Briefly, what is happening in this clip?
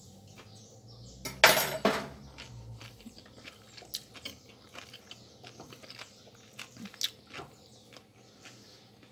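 Wooden spoon tossing a rice salad in a ceramic dish: light clicks and scrapes of spoon against dish and food.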